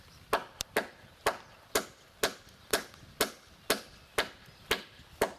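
Hammer driving nails into a wooden board: a steady run of about a dozen sharp strikes, roughly two a second.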